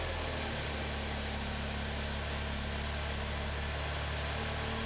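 Jeep Wrangler engine idling, heard from inside the cabin: a steady low hum.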